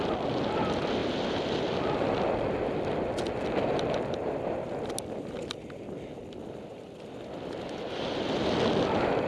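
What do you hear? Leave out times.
Mountain bike descending a packed-dirt flow trail: the rush of wind over a helmet-mounted camera's microphone and tyres rolling on dirt, swelling and fading with speed. A few sharp clicks and rattles from the bike over bumps.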